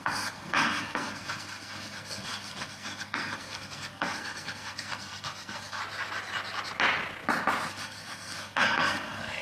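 Chalk writing on a blackboard: scratchy strokes with sharp taps as the chalk strikes the board, the loudest taps near the start, in the middle and about six and a half seconds in.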